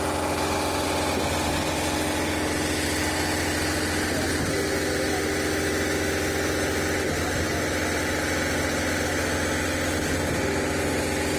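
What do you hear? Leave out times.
Diesel engine of a trailer-mounted concrete pump running steadily under load while pumping concrete.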